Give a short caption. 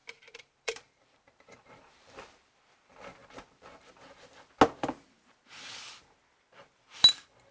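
Small steel parts and tools clicking, knocking and clinking against a machinist's dividing head and workbench during assembly.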